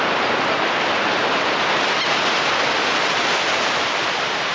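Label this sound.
ocean surf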